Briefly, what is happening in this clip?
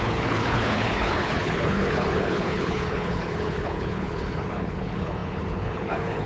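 Steady engine noise with low droning tones, swelling and easing a couple of times.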